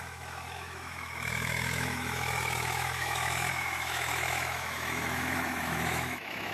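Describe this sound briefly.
Swaraj 744 FE tractor's diesel engine running under load as it drives a rotavator through wet paddy-field soil.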